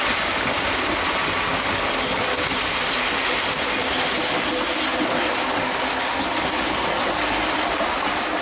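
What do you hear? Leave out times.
Small steam engine running, with a steady hiss of steam.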